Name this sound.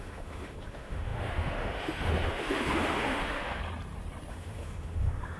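sea waves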